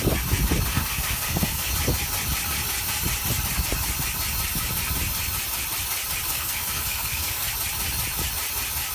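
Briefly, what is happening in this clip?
1890s Sullivan Model H diamond core drill running steadily on compressed air instead of its original steam: a rapid, even mechanical beat under a constant hiss.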